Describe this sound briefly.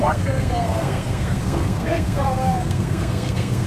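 MBTA Red Line subway train running at speed, heard from inside the car as a steady low rumble, with faint passenger voices over it.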